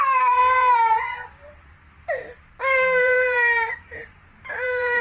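Baby crying: three long wails at a fairly steady pitch, with short pauses between them.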